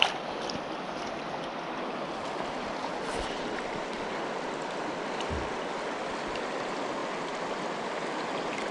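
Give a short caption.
Shallow mountain river rushing steadily over rocks.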